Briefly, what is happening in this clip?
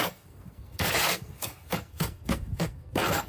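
Shovel scraping and knocking against a steel wheelbarrow tray while turning a dry mix of sand and white powder by hand.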